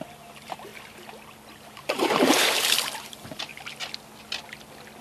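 A hooked red drum (redfish) thrashing at the surface beside the boat: one loud splash about two seconds in, lasting about a second, followed by a few faint ticks.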